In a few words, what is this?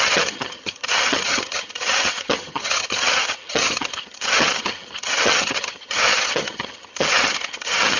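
fireworks cake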